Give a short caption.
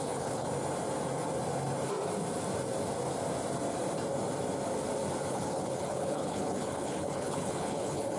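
Steady rumbling noise of a commercial kitchen with its gas wok burners lit, with a few faint clanks now and then.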